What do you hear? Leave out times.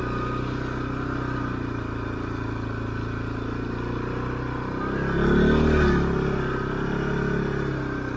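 Arctic Cat Alterra ATV engine running steadily at low speed on a snowy trail.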